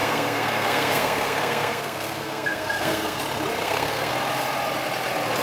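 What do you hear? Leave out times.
Kubota M9540 tractor's diesel engine running steadily while the tractor moves over the dirt, grading soil with its front blade.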